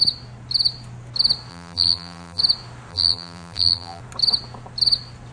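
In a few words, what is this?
cricket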